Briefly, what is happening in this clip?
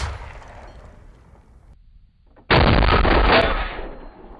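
Three loud .50 caliber rifle shots, each a sharp report that fades in a ringing tail.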